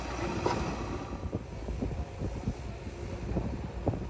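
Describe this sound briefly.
Heavy diesel machinery running, a backhoe loader and tractors at work, with scattered clanks and knocks.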